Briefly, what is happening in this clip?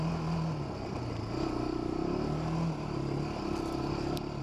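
Four-wheeler (ATV) engine running under a rider, its note rising and falling as the throttle is opened and eased off.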